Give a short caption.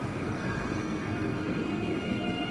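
Deutsche Bahn ICE high-speed electric train rolling slowly past over the points: a steady rumble of wheels on rail with several high steady tones whining over it.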